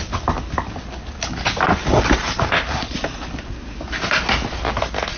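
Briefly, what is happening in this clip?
Soft paper rustling and scattered light taps as a picture book is opened and its pages are turned by hand.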